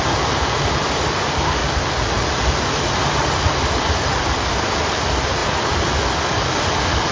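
Wind on the microphone: a low, uneven rumble over a steady hiss.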